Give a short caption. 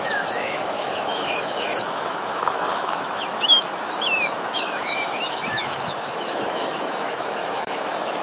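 Many small birds chirping and trilling in quick, scattered bursts throughout, over a steady outdoor background noise.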